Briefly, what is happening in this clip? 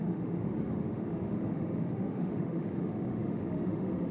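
Steady cabin noise inside an Airbus A320 in flight: an even, low drone of the jet engines and the air rushing past the fuselage.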